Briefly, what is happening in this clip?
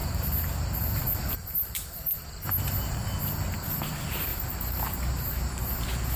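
Crickets or similar night insects chirping in a fast, even, high-pitched pulse, over a low rumble of handling and footsteps.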